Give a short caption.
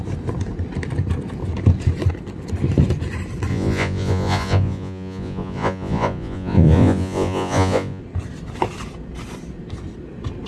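A small cardboard box being opened and handled by hand: irregular scraping, rubbing and papery tearing of the card and its seal, broken by a few sharper taps and knocks.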